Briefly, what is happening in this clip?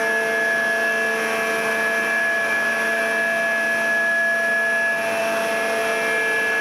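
Flood pumping station machinery running.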